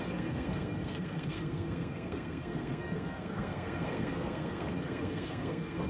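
Passenger cars of a Cuyahoga Valley Scenic Railroad train rolling past, giving a steady, loud rumble of steel wheels on rail with clicks over the rail joints. A faint, steady high whine sits above the rumble.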